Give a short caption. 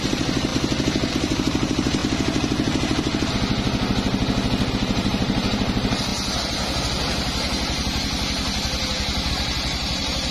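Large circular-saw bench ripping a teak log lengthwise into boards: the blade cuts through the wood over a steady, motor-like drone. The tone changes abruptly a few times.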